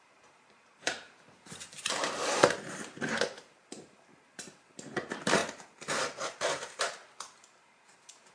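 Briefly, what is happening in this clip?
A cardboard shipping box being opened by hand: the sealing tape cut and torn, and the cardboard flaps scraped, rubbed and pulled open, in a string of rustling bursts with short pauses between them.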